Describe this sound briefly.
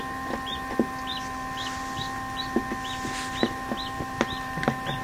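Newly hatched duckling cheeping in a plastic brooder box.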